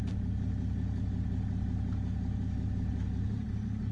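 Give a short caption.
Ram heavy-duty pickup's diesel engine idling steadily.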